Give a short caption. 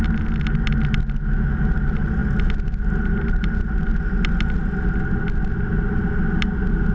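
Motorcycle engine running steadily at cruising speed, heard from the moving bike's onboard camera, with a heavy low rumble and many scattered clicks.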